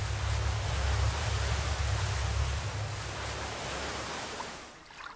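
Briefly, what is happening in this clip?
Loaded river cargo barge passing close by.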